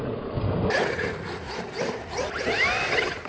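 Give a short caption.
Traxxas X-Maxx electric RC monster truck running hard, its brushless motor whining and rising and falling in pitch as it speeds up and slows. A heavy thump.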